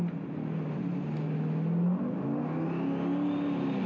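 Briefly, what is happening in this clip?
Turbocharged Hemi V8 in a stick-shift Ford F100 pickup running under throttle, its pitch climbing and dropping several times as it revs up and comes off the gas.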